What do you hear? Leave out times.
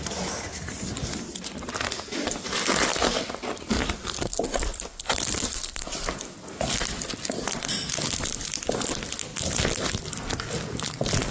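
Rustling and scraping of a phone rubbing against clothing as it is carried, with soft sneaker footsteps on a tiled floor and irregular handling clicks.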